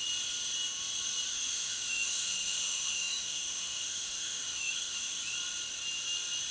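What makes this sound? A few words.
RC helicopter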